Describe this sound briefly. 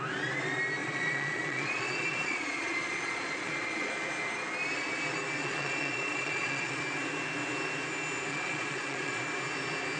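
Corded electric leaf blower blowing air through a hose into DIY air sled feet.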